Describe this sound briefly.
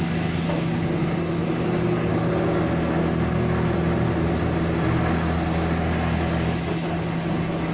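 Dremel 3D20 Idea Builder 3D printer running, with a steady fan hum under the whirr of its stepper motors, which change pitch in short steps as the print head moves.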